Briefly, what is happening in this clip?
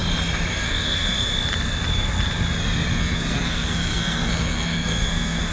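Whine of an MJX F49 4-channel RC helicopter's electric motor and rotor, the pitch wavering up and down as it flies about, over wind noise on the microphone.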